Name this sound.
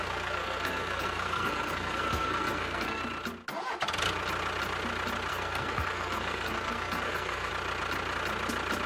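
tractor engine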